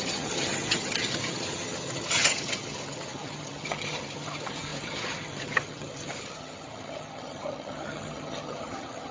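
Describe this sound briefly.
Cord being wrapped and pulled tight around crossed branches to lash a camp-frame joint: intermittent rustling, brushing leaves and light knocks and clicks. A faint steady low hum runs underneath.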